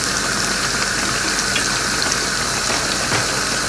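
Hot oil sizzling and bubbling steadily around moong dal fritters (mangochiyan) deep-frying in a pot.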